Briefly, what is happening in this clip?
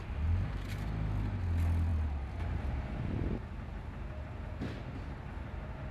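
WWII jeep's four-cylinder flathead engine running at low parade speed, heard from the driver's seat of the open jeep as a steady low rumble.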